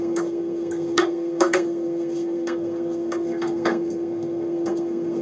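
Metal tongs clicking and tapping against a paella pan as pepper strips are laid in, a few light irregular clicks over a steady hum.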